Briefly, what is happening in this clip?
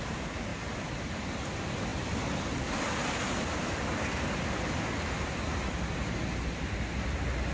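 Heavy sea surf breaking over a rocky shore: a continuous wash of churning foam, with a few louder crashes as bigger waves hit the rocks.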